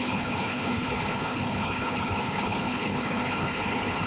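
Myford ML-7 lathe running under power feed, its tool taking a fine turning cut along a steel hub: a steady machine hum from the motor and drive.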